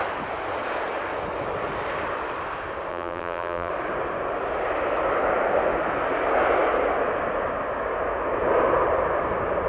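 Airbus A350-900 Rolls-Royce Trent XWB jet engines during the landing roll just after touchdown. A steady rushing jet noise swells about five and a half seconds in and again near the end.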